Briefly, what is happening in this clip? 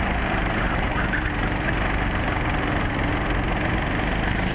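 Racing kart engine running hard on track, its pitch rising and falling as the driver accelerates out of and lifts into the corners, under a steady low wind rumble on the onboard microphone.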